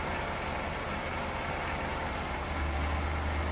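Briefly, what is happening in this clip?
Mercedes-Benz 560 SEC's V8 engine idling steadily with the hood open, running for a vacuum test.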